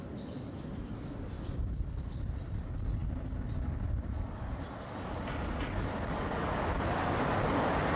Rivierenbuurt-Zuid, L' Aia, Paesi Bassi - Windy tunnel under trains and next to cars
I was under the bridge in a very windy day. It seems like two trains above and a few cars next to me came by. I used my Zoom H2n without wind protection. The microphone was set pretty close to the ceiling on a column.